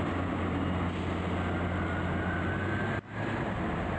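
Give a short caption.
Locomotive shop turntable bridge turning: a steady rumble and grinding of its wheels on the pit rail.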